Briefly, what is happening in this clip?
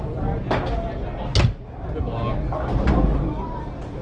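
Foosball table in play.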